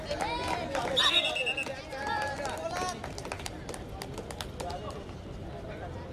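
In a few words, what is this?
shouting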